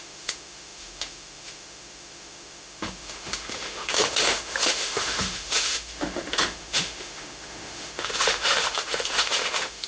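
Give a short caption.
Plastic wrapping crinkling and tearing in irregular bursts as a sealed box of trading-card packs is unwrapped and opened.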